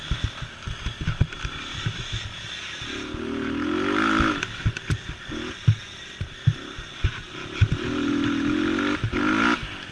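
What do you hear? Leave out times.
Mini quad's small engine revving up and backing off over and over as it works along a rough woods trail.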